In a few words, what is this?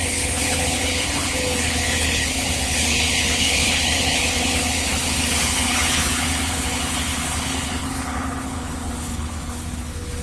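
diesel engine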